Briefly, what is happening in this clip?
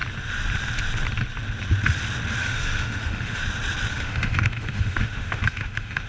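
Mountain bike running fast down a rocky gravel singletrack: tyres crunching over loose stones and the bike frame clattering over bumps, under a constant rush of wind buffeting the microphone, with a steady high buzz throughout.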